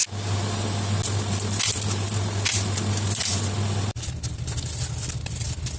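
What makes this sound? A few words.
pressure cooker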